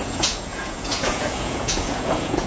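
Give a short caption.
GWR 5239 'Goliath', a 2-8-0 steam tank locomotive, rolling slowly along the track, its wheels clicking and knocking over rail joints.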